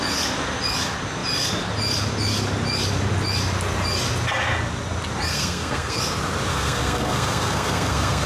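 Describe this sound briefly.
Road traffic: a motor vehicle's engine running close by.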